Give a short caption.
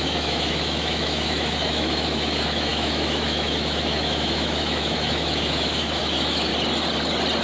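Steady mechanical hum and whir of barn machinery.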